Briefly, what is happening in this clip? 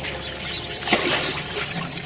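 Irregular water splashing, sloshing and trickling as koi are handled by hand in a plastic tub of water.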